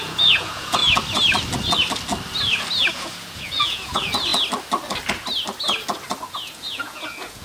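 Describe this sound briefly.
Flock of free-range indigenous chickens, with a rapid run of short, high, falling peeps over lower clucking.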